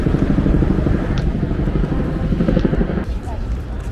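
Busy city outdoor ambience: traffic noise with a steady low rumble, and people talking.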